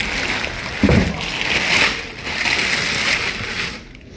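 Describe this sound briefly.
Foam packing, cardboard and plastic wrap being handled as a boxed plasma cutter is pulled out.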